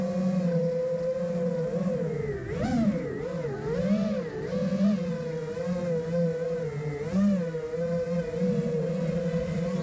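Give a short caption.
Motors and propellers of an iFlight Nazgul Evoque F5 FPV quadcopter, whining and buzzing as the quad flies.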